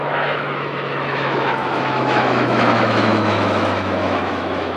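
Dornier Do 228's twin Garrett TPE331 turboprops droning in a low flypast. The propeller tone falls steadily in pitch as the aircraft passes, loudest about three seconds in, with a fainter falling whine above it.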